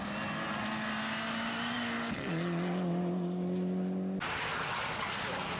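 Rally car engines at high revs on a stage. A held engine note drops to a lower one about two seconds in, then switches abruptly to a different car's engine about two-thirds of the way through.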